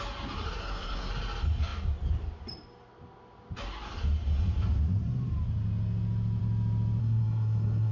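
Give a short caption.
Hellcat supercharged 6.2-litre Hemi V8 swapped into a 1991 Jeep Grand Wagoneer, breathing through a stainless exhaust.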